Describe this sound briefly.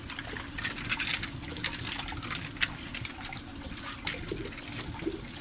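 Small plastic toy kitchen pieces clicking and knocking as they are set in place, a few separate knocks over a steady hiss.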